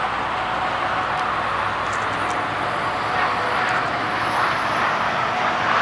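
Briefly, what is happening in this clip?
Antonov An-26's twin turboprop engines running as it comes in to land: a steady rushing noise with a faint steady whine, level throughout.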